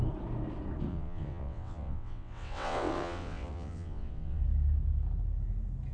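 Water sloshing and splashing as a hooked sheepshead thrashes at the surface beside a kayak, with a louder splash about two and a half seconds in. A low rumble runs under it and swells around four and a half seconds in.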